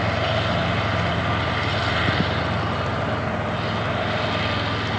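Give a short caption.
Allis-Chalmers 200 tractor's turbocharged six-cylinder diesel engine running steadily under load as it pulls a tandem disk. It grows fainter as the tractor moves away.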